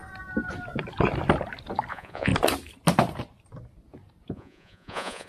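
Water splashing and plastic knocks and rustles at the side of a sit-on-top kayak as a floating plastic soda bottle is pulled out of the water and handled, in irregular sharp bursts that are loudest a little before and after the middle.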